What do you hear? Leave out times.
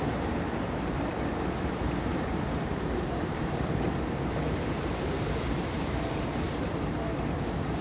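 Ferry's engines running steadily with the propeller wash churning the water behind the stern, a continuous low rumble and rushing noise.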